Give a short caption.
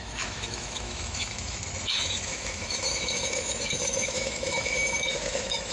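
Manual stick (SMAW) arc welding on a steel pipe: a continuous crackling sizzle of the arc, broken by sharp pops and spatter clicks.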